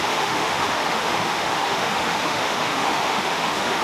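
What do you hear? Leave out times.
Shallow rocky stream rushing and splashing steadily over boulders.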